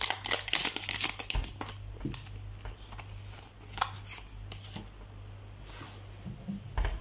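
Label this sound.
booster pack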